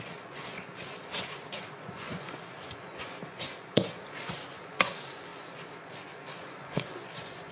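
Wooden spoon stirring grated cassava with sugar and desiccated coconut in a bowl: soft, steady scraping, with three sharp knocks of the spoon against the bowl in the second half.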